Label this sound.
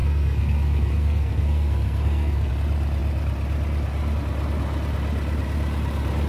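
motorcycle engine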